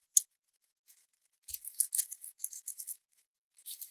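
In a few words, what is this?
capacitors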